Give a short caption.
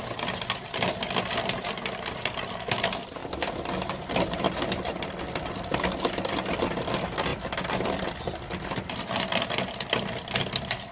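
Hand-cranked metal meat grinder turned by its spoked flywheel, the auger running mostly empty with a fast, steady mechanical rattle. The sound cuts out briefly a few times.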